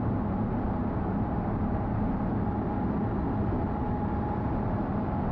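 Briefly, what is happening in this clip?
Steady road and engine noise heard inside a moving car's cabin as it drives through a highway tunnel, a dense even rumble with a faint steady whine above it.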